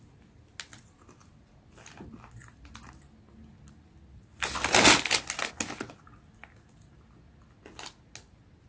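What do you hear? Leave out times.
Plastic wrapping of a packet of hard sweets crinkling as it is handled, in three main bursts with small scattered rustles between.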